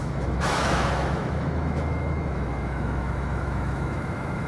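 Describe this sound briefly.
R68 subway train standing in the station with a steady low electrical hum.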